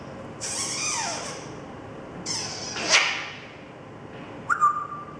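African grey parrot making four separate calls, mostly raspy and hissy, the third the loudest and rising in pitch. The last is a short, clear whistle near the end.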